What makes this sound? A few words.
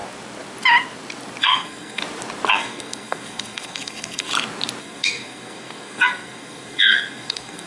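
parrot chick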